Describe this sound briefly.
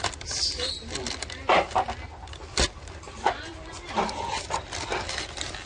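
Yellow plastic sheet crinkling and rustling in scattered short clicks as a baby macaque grips and tugs at it.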